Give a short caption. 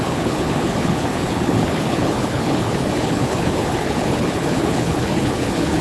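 Heavy rain pouring steadily onto roofs and a wet concrete alley, water running off the eaves in a dense, even hiss.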